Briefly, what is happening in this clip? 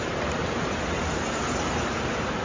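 Steady rushing street noise from road traffic, with wind buffeting the phone microphone and adding an uneven low rumble.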